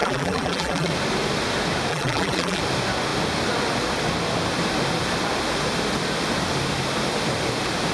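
Steady, even rush of water from an indoor sheet-wave surf simulator: a thin sheet of pumped water racing up the padded ride surface under a flowboarder.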